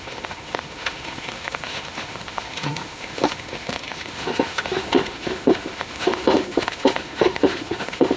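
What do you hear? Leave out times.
Hands rubbing and squeezing a wet item in water in a metal basin: irregular bursts of squelching and splashing, with pauses between them.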